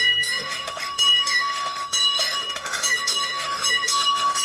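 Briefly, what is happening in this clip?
A hand-pushed steel railway turntable rotating on its track.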